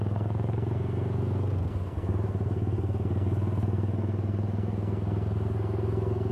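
Yamaha Scorpio's single-cylinder four-stroke engine running at a steady cruise under way, with a brief dip in the engine note about one and a half seconds in.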